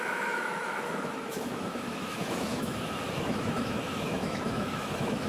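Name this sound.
freight train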